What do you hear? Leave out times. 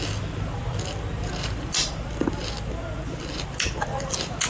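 Close-up mouth sounds of someone eating green fruit.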